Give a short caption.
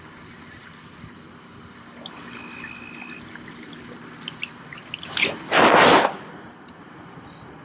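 Insects chirring steadily on one high note.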